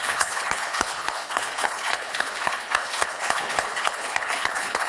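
Audience applauding, with one person's hand claps close to the microphone standing out as sharp, evenly spaced claps about three or four a second.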